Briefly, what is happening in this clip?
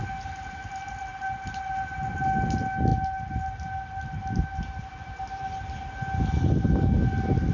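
Outdoor tornado warning siren sounding one steady tone.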